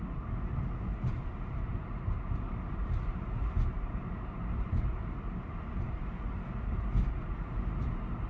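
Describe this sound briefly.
Steady road and engine noise heard inside a moving car's cabin, a low, even rumble of tyres on asphalt.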